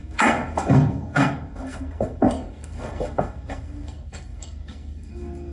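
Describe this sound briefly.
Handling noise of a horse being bridled.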